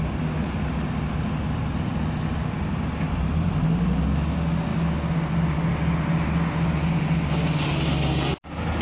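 Diesel engines of heavy road-construction machinery running, a steady low drone that grows louder about three and a half seconds in. Near the end the sound cuts out for an instant, and an engine drone picks up again right after.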